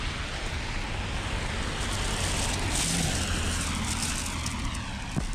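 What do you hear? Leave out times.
Footsteps crunching and scuffing through deep snow, over a steady rushing noise.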